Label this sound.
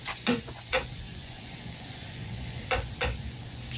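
potter's wheel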